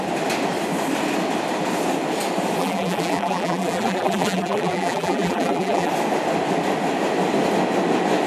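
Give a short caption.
R142 subway car running at speed, heard inside the car: a steady, loud rumble of steel wheels on rail with scattered faint clicks.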